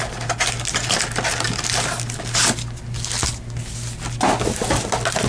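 Trading-card pack wrappers being torn open and crinkled in the hands, with scattered sharp crackles and rustles over a steady low hum.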